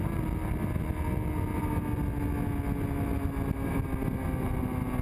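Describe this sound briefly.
1999 Kawasaki ZX-6R's inline-four engine at speed on track, its note climbing and falling through the corners.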